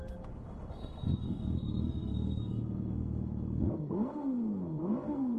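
Superbike engine idling, then revved three times in quick succession, the pitch rising and falling with each blip.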